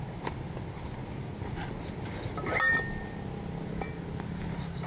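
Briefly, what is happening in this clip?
Camping gear being handled: the rattle and rustle of a folding camp table and a small gear bag.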